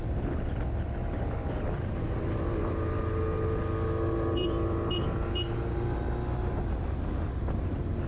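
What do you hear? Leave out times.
Motorcycle engine running under way with wind noise.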